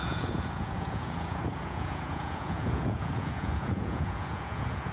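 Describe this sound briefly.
Small go-kart engine droning steadily as the kart runs around the track, with a rough low rumble underneath.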